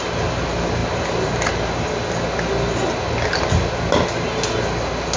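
Soft handling sounds of a sunscreen container and lotion being dispensed and rubbed onto the skin: a few faint clicks and taps, the loudest about three and a half seconds in, over a steady low hum.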